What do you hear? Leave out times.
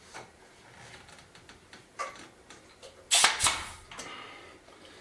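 Pneumatic nail gun firing nails into the wooden frame of a cabinet.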